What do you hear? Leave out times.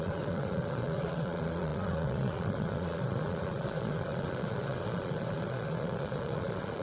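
Stagecoach bus running along the road, heard from inside the passenger cabin: a steady engine drone mixed with road and tyre noise.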